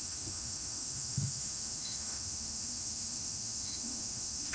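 Steady high-pitched chorus of insects over a low wind rumble, with a single soft thump about one and a half seconds in.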